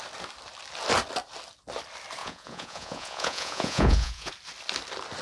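Bubble wrap and cardboard crinkling and rustling as a bubble-wrapped box of books is handled and lifted out of a cardboard shipping carton, with a dull thump about four seconds in.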